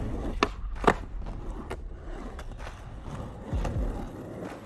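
Skateboard wheels rolling over rough asphalt, with sharp clacks of the board about a second in and again near the end.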